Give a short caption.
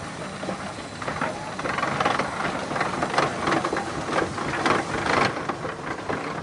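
Sawyer-Massey steam traction engine running as it drives past.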